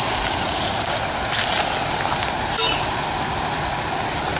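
Small screw-on canister gas stove burning with a steady hiss, with a single light metal clink about two and a half seconds in as the metal mug comes off the burner.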